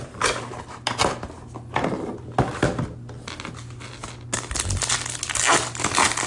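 Trading-card pack wrappers crinkling and tearing as baseball card packs are handled and ripped open, loudest near the end.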